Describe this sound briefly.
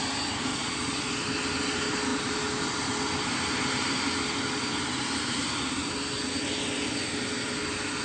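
Scale RC MD 600N helicopter running in a hover: a steady jet-like whine from its model gas turbine, mixed with the rotor and the tail's electric ducted fan, which is throttled down to about 20% to cut its RPM and current draw.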